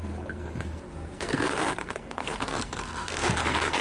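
Inflated latex twisting balloons being handled: the balloons rub and squeak against each other and the hands in short, irregular scratchy noises.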